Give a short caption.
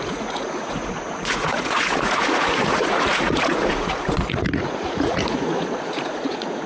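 Steady rush of flowing river water.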